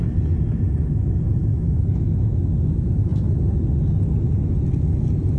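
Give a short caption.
Loud, steady rumble inside the cabin of a Boeing 777-200 airliner as it comes down onto the runway, landing with its right engine failed.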